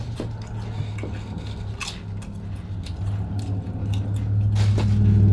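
Potato chip crunching as a person bites and chews it, with sharp crisp crackles scattered throughout. A low steady hum underneath grows louder near the end.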